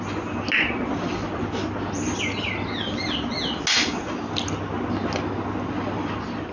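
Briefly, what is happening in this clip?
Eating river snails: scattered sharp clicks and wet smacks from the shells and the mouth as the snail meat is picked out with a toothpick and eaten. A faint low hum runs underneath.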